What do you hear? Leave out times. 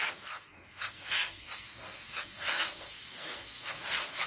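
Compressed-air blow gun hissing as it blasts over a freshly cleaned circuit board to blow it dry. It starts abruptly and pulses louder and softer as the nozzle is moved over the board.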